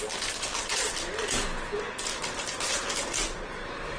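Foil trading-card pack being torn open by hand: crinkling and tearing of the foil wrapper, with two sharp cracks, one about one and a half seconds in and one about two seconds later.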